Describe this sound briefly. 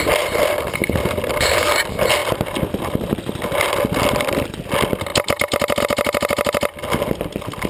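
Paintball marker firing rapid strings of shots.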